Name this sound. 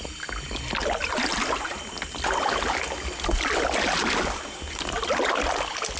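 kayak paddle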